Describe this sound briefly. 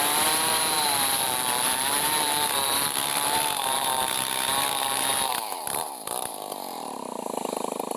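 Gasoline chainsaw running at high revs and cutting into a log end.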